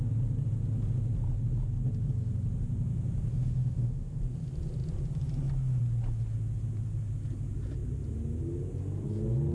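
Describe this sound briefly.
Car engine heard from inside the cabin, its pitch dipping and climbing as the car slows and speeds up.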